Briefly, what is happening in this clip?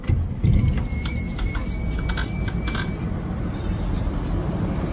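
Outdoor city ambience heard from a balcony.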